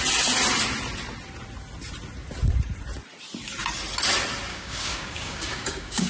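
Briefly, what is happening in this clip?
Automatic pre-tied ceiling wire machine working: a motor whine that steps in pitch.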